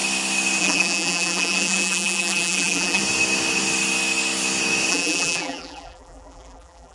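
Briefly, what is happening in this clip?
Pressure washer running while its jet rinses snow foam off a car bonnet: a steady motor hum with a high whine and a hiss of spraying water.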